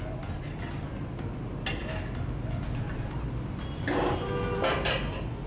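Steel ladle stirring sambar in a metal kadai, clinking and ringing against the pan a few times: once near the start, once about one and a half seconds in, and several times, loudest, around four and a half seconds in.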